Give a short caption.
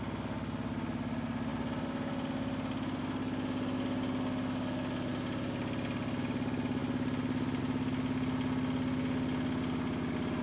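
Yanmar YC90-G walk-behind tiller's 9-horsepower diesel engine running steadily while the machine is driven along.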